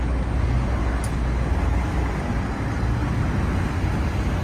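Steady city street traffic noise: cars and taxis running past with a low rumble, and one brief high tick about a second in.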